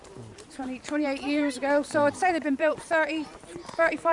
Efford Walk One: By subway talking about building houses - By subway talking about building houses